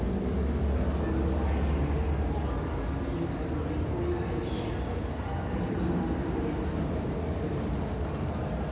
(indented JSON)
{
  "title": "Südstadt, Kassel, Deutschland - Kassel, documenta hall, motor installation",
  "date": "2012-09-13 15:50:00",
  "description": "Inside the documenta hall during the documenta 13. The sound of a motor exhibition by Thomas Bayrle. In the background the sound of the exhibition visitors.\nsoundmap d - social ambiences, art places and topographic field recordings",
  "latitude": "51.31",
  "longitude": "9.50",
  "altitude": "149",
  "timezone": "Europe/Berlin"
}